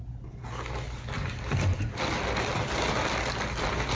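White plastic poly mailer bag crinkling and rustling as it is handled and pulled open, starting about one and a half seconds in, with a dull bump near two seconds in.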